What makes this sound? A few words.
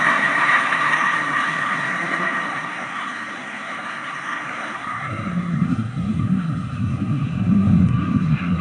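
jet aircraft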